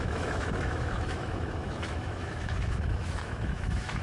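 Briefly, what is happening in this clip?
Wind rumbling on the microphone, with footsteps swishing and crunching through dry grass.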